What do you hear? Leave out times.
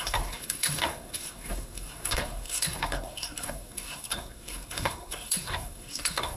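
Ratchet wrench clicking in short, irregular runs as the engine's crankshaft is turned by hand, bringing the first crank throw to the bottom for fitting the first piston.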